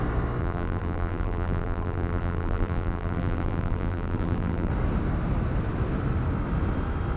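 Honda Vario 125 scooter's single-cylinder 125 cc engine pulling under hard throttle in a straight-line acceleration run, a steady drone mixed with rushing road and wind noise.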